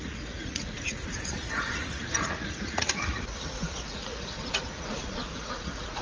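Metal spoons and forks clinking faintly against plates as people eat: a handful of sharp, irregular clicks.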